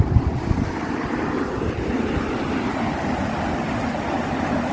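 Steady rushing of a steaming thermal stream running over rocks, with a few low wind thumps on the microphone at the start.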